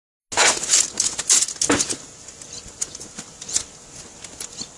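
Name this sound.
masking tape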